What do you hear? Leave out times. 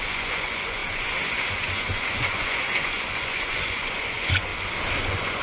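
Whitewater rapids rushing around a kayak.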